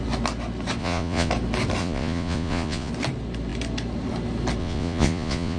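Utility knife cutting notches into a strip of cardboard: a fast, irregular run of short scratching clicks.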